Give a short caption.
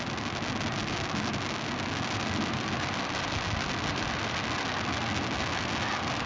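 Super Etna firework fountain burning with a steady rushing hiss, dense with fine crackling from its silver sparks.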